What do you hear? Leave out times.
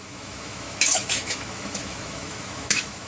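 Sliced luffa being tipped from a metal plate into an aluminium pot of broth.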